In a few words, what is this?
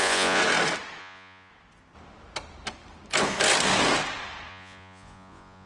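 power tool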